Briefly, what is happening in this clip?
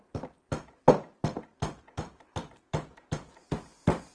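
Marble rolling pin pushed rapidly back and forth over chocolate sandwich cookies in a zip-top plastic bag, crushing them to fine crumbs.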